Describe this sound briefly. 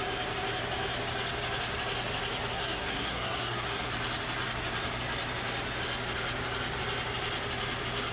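Model train, a steam locomotive pulling streamlined passenger cars, running steadily along the track and across a bridge, with a steady low hum underneath.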